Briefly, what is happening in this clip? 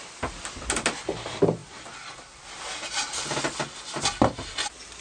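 Plywood boards being handled on a cardboard-covered workbench.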